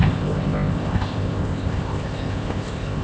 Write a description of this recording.
TONIC OR FUNDAMENTAL SOUND: WIND, SOUND SIGNALS: VOICES, BALL BOUNCE, GIRL SCREAMS, BIRDS, CARS, MOTORCYCLE, CAR HORN, CAR ENGINE, MOTORCYCLE ENGINE, SOUND MARK: URBAN